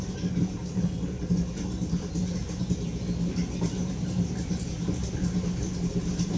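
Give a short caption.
A steady low mechanical hum, as of a motor running, with a faint hiss above it.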